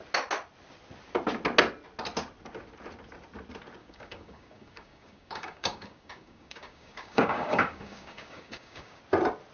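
Irregular metallic clicks, knocks and short rattles from mounting a square wooden blank on a stopped wood lathe: a chuck key working the jaw chuck and the blank and tailstock parts bumping against metal. There are separate knocks with a few louder clattering clusters, and no motor running.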